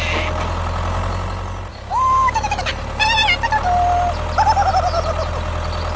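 Steady low engine hum, like a tractor running, with several high whistling, bird-like calls that glide mostly downward from about one and a half seconds in.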